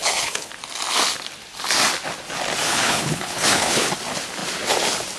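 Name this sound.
leaf rustling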